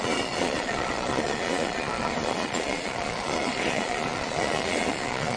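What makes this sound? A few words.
freight train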